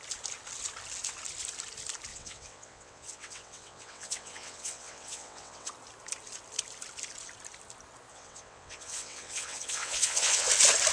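Rhodesian Ridgeback splashing in shallow river water: scattered small splashes from its paws, then louder, continuous splashing for the last two seconds as it runs out of the water.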